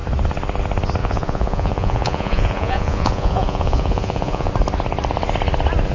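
A helicopter flying nearby, its rotor making a rapid, even thudding that sets in just after the start and holds steady.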